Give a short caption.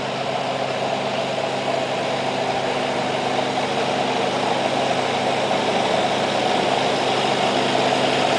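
Parade vehicles passing on a road.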